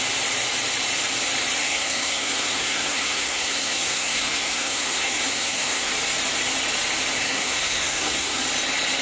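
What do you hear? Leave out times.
Band sawmill running steadily: its drive and spinning blade keep up an even, loud mechanical noise with a high hiss.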